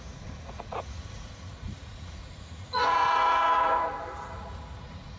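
Diesel freight locomotive air horn sounding one blast of about a second, starting about two and a half seconds in, from the head of a departing train. Under it runs the low rumble of the train's covered hopper cars rolling away.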